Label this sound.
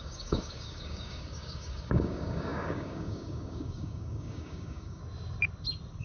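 bird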